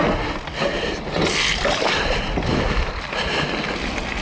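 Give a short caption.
A mountain bike being ridden over a dirt trail: a steady rushing noise with irregular knocks and rattles from the bike over bumps.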